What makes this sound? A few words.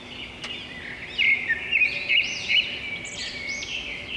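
birds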